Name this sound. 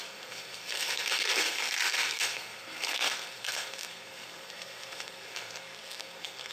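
cling film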